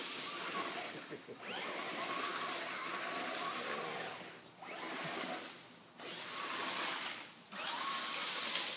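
Battery-powered remote-control toy car's electric motor whirring in spurts of one to two seconds, with short pauses between, as it is driven back and forth.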